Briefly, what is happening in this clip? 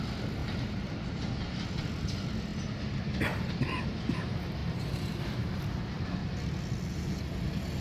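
Passenger coaches of the Millat Express rolling past close by, their wheels clicking rhythmically over rail joints above a steady rumble.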